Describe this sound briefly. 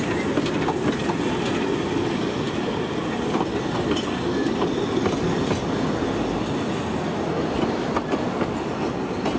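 Narrow-gauge steam train passing close by.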